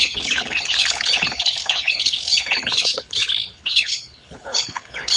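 Muscovy ducklings peeping: a dense run of short, high chirps, with a brief lull about four seconds in.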